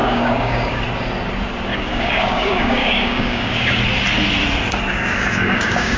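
Steady outdoor city background: a continuous low hum of traffic and urban noise with indistinct voices of people walking by.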